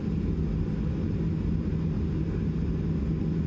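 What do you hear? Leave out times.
Steady low rumble of a moving vehicle, with a constant low hum over it and no change in level.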